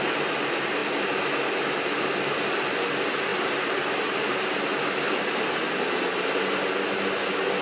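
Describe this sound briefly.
Steady engine and airflow noise of a military transport aircraft heard from inside its cockpit, with a low hum of a few steady tones.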